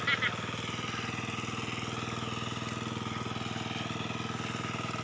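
Hand tractor (kuliglig) engine running steadily at one even speed. A few short, sharp, high chirps sound in the first half second.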